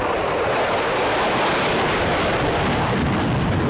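Mirage 2000D's single SNECMA M53-P2 turbofan in afterburner on a fast pass: loud, dense jet noise with a crackle running through it.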